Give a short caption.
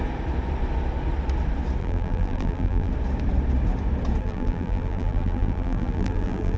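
Motor vehicle running with a steady low rumble and road noise, with scattered faint clicks over it.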